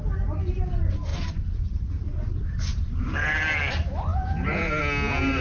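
Penned livestock bleating: two long, wavering bleats, the first about three seconds in and the second about four and a half seconds in, with fainter calls earlier.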